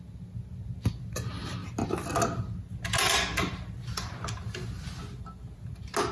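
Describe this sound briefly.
Clicks and clatter of 45 rpm singles being handled onto the spindle of a Dual 1019 record changer as it is started.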